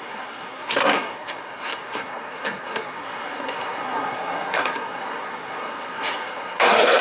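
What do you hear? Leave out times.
Scattered clicks and knocks of a socket, bolts and hand tools being handled while the plastic skid plate is taken off the underside of the vehicle.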